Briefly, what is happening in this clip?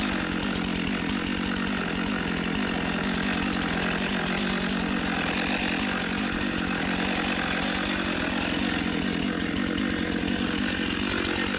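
Stihl MS 261 two-stroke chainsaw idling steadily.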